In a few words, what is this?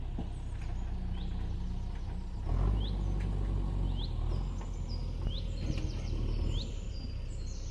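bird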